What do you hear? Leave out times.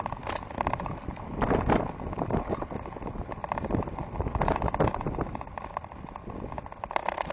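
Bicycle riding on wet tarmac, heard from a handlebar-mounted camera: a low wind rumble on the microphone, the tyres on the road, and a constant rapid clicking and rattling from the bike.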